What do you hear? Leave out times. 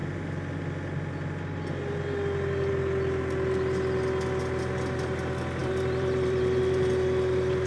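Takeuchi TCR50 tracked dumper's engine running steadily while it tows a trailer.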